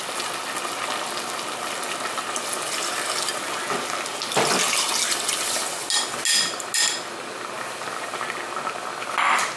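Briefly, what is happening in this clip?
Pork ribs boiling in sauce in an aluminium stockpot on a gas burner, a steady bubbling sizzle.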